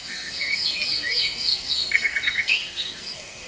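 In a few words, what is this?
bird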